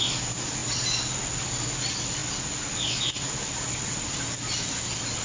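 A steady high-pitched insect trill with a few short, descending bird chirps over it and one brief tick about three seconds in.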